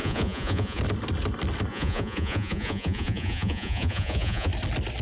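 A loud, steady low rumble.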